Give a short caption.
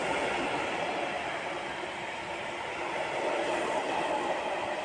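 Freight train of steel hopper wagons rolling past, a steady rumble of wheels on the rails that fades gradually as the train moves away.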